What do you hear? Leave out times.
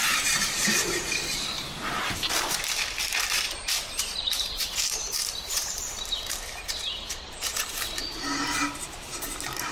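Pastry brush spreading grease around the inside of a metal springform cake tin.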